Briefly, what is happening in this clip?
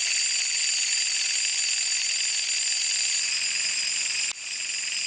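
Vex robotics kit motor spinning a wheel at high speed in a stress test.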